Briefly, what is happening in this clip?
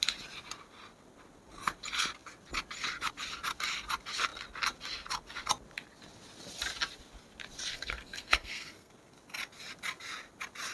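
Scissors cutting through blouse fabric: runs of quick snips and blade rasping, broken by short pauses as the cloth is repositioned.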